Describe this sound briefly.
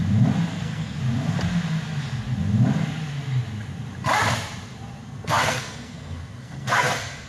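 2019 Toyota Rush's engine idling, its note rising and falling in slow waves as the steering is turned back and forth.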